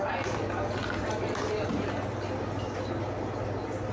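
A few faint knocks and taps, about half a second to two seconds in, as a plastic bucket holding a hand-casting mould is tipped and handled over a plastic bowl, over a steady low hum.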